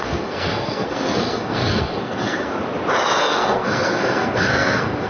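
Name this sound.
breathing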